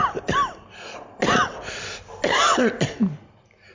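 A man coughing and clearing his throat: about five short, sudden coughs over the first three seconds.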